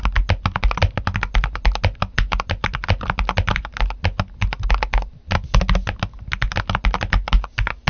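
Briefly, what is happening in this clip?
Typing on a modded Redragon K617 Fizz mechanical keyboard with lubed Redragon Red linear switches, foam between plate and PCB, PE foam and MT3-profile ABS keycaps: a fast, even run of keystrokes, broken by a few short pauses.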